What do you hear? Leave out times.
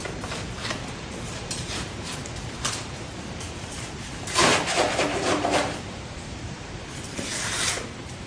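Irregular scraping and rubbing as wet mortar is packed in around a steel I-beam lintel set in a stone wall, in bursts over a steady background hiss.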